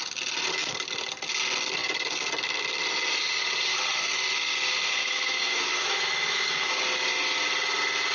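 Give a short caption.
A Laguna 1836 wood lathe is running while a narrow parting tool cuts into the base of a spinning spalted beech vase, giving a steady scraping hiss over the lathe's hum.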